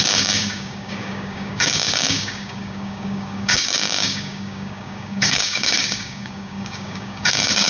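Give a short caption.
Snap-on MIG welder stitch-welding a broken exhaust bracket.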